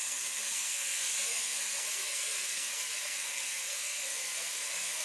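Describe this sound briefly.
Hot liquid in a pressure cooker pot hissing and bubbling steadily as soaked rice is tipped in, slowly dying down.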